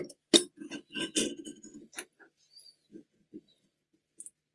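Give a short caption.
Irregular sharp clicks, knocks and metallic clinks of tools and small metal parts being handled during restoration work on a vintage milkshake machine.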